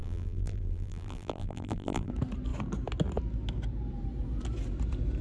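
Steady low rumble of a car, with a cluster of sharp clicks and knocks in the first half and a few more near the end.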